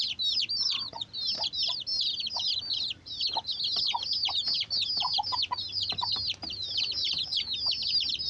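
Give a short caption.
A brood of domestic chicks peeping.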